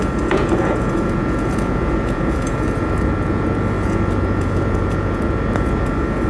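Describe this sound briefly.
Steady background hum with a faint high tone, broken by a few light clicks and knocks of a utensil against a wok of chicken in water.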